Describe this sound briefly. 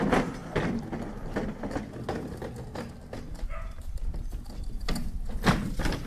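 Folding hand cart, loaded with a wooden box camera, rolling and clattering over paving, its small wheels and frame knocking and clicking irregularly, with footsteps.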